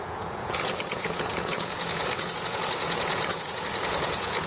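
Small ET1 model hit-and-miss engine running free with no belt load, firing with a rapid mechanical clatter that starts about a second in. It eases briefly around three and a half seconds in, then picks up again.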